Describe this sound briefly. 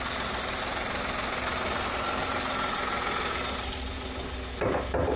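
2017 Kia Morning's engine idling with the bonnet open, a steady hum and hiss.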